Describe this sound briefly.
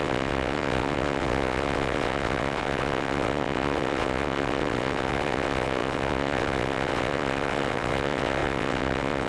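Small aircraft's engine and propeller running steadily at cruise, heard from on board, with a constant rush of air.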